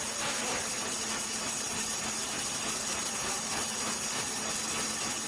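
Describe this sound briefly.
CNC vertical lathe turning the outer face of a cast-iron brake drum: a steady cutting hiss from the tool on the spinning drum, over a constant hum and whine from the machine.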